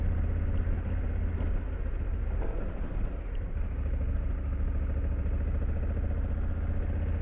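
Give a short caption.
Honda Africa Twin CRF1100L's parallel-twin engine running steadily at low riding speed, its pitch rising and falling a little with the throttle.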